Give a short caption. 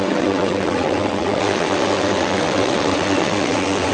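Steady drone of air-handling machinery: a low hum with several even overtones over a constant hiss.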